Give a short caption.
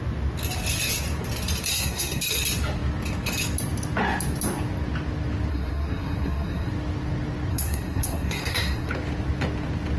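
Tableware being handled: dishes and utensils clinking and knocking in scattered clusters, over a low steady hum.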